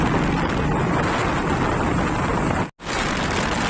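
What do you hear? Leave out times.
Heavy wind noise on the microphone of a camera held by a rider on a moving motorcycle, mixed with road and engine noise.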